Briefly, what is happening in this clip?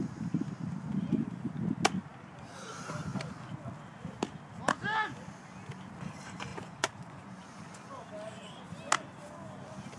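A baseball smacking into a leather glove during a game of catch.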